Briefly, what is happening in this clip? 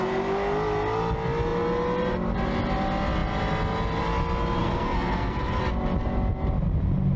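Shelby GT500's supercharged V8 accelerating hard.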